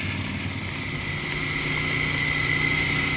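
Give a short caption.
Harley-Davidson V-twin motorcycle engine running at road speed, heard from a camera on the bike with wind rushing over the microphone.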